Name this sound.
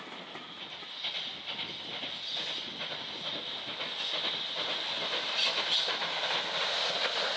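steam train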